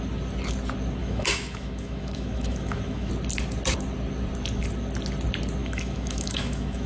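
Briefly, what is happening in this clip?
Chopsticks stirring chicken pieces in thick batter in a stainless steel container, with squelching and scattered sharp taps of the sticks against the metal, over a steady low hum.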